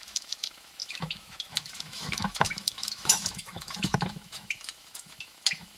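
Coolant running and dripping out of an engine block into a drain pan, with irregular metal clicks and knocks as the old block heater is wiggled out of the block. The running is heaviest from about a second in to past four seconds.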